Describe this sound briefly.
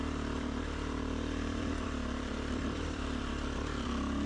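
Dirt bike engine running throughout, its revs rising and falling as the bike is ridden off-road.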